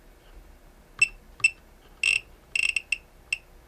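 Riden RD6018 bench power supply's buzzer giving about seven short, high beeps, irregularly spaced and some in quick succession, as its rotary encoder knob is turned to set the output voltage.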